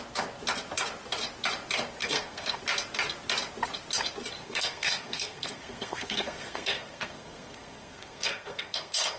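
Quick, light clicking of knurled nuts being spun finger-tight onto the mounting studs of a vending machine auger motor. The clicks come a few per second, pause about two thirds of the way in, then resume.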